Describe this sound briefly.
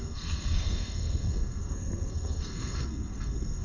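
Insects trilling steadily at a high pitch over a low rumble.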